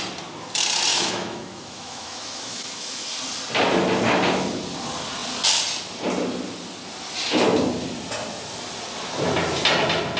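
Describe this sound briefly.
Hand chain hoist being hauled to lift a steel hull plate: a run of clicking.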